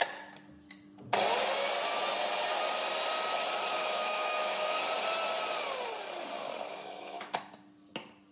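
Electric mixer grinder grinding spices: a few clicks, then the motor starts abruptly about one and a half seconds in, runs steadily for about four and a half seconds, and winds down with a falling whine.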